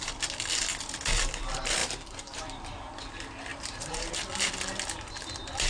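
Trading card pack wrappers crinkling and tearing as Panini Prizm packs are opened by hand, with sharp crackles about one, one and a half and five and a half seconds in.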